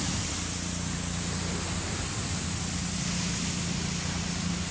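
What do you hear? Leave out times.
Loud gas-engine pressure washer running steadily, with the hiss of its water jet spraying onto a truck's painted bodywork as it rinses off foam.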